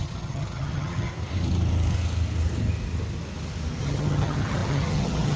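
A motor vehicle's engine running close by: a low hum that grows louder about a second in and stays up.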